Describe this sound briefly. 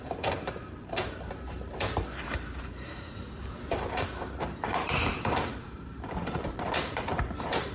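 Plastic wire nuts twisted onto wire splices and the wires pushed back into a baseboard heater's sheet-metal junction box: scattered clicks, scrapes and rustles.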